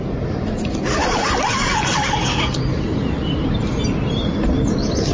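Baitcasting reel being cranked to retrieve line, a stretch of about two seconds starting about a second in, with a louder short burst of noise near the end.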